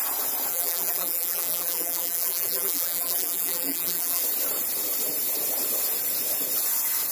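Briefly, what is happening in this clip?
CNC plasma cutter on a water table, its arc hissing loudly and steadily as it cuts metal plate.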